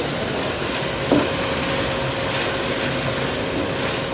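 Thick vegetable-puree sauce sizzling in a non-stick frying pan on a gas burner as it is stirred with a wooden spatula, with a couple of light knocks of the spatula against the pan.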